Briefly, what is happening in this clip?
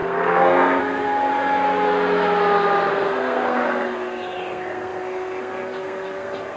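Electric radio-controlled model aircraft, motor and propeller whining as it flies.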